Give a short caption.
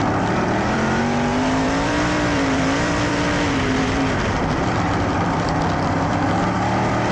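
410 sprint car engines running on a dirt track.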